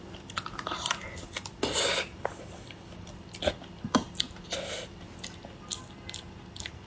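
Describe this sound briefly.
Close-miked chewing and eating of a soft, sticky sea urchin and natto rice bowl, with frequent short clicks as a metal spoon stirs and scrapes in a glass bowl. A few louder mouthfuls stand out.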